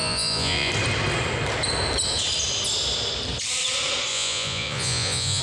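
Basketball being dribbled on a sports-hall floor during play, echoing in the large hall, with short high squeaks from sneakers on the court.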